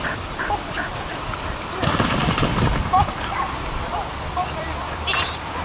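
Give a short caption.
Agility dog running through fabric tunnels, making two spells of dull, uneven thumping.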